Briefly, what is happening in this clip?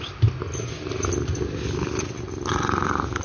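Orange tabby cat purring softly and steadily while being stroked, a contented, affection-seeking purr.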